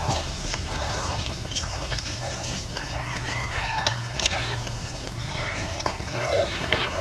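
Newborn puppies squeaking and whimpering as they huddle against their mother: many short squeaks rising and falling in pitch, often overlapping, with a faint low rumble underneath.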